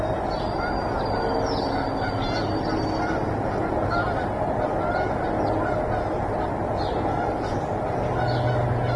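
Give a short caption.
Outdoor morning ambience: birds chirping over a steady low rumble.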